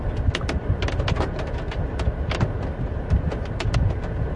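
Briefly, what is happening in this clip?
Large raindrops hitting the car's windshield and body in scattered, irregular taps, heard from inside the cabin over a gusty low rumble of storm wind around the vehicle.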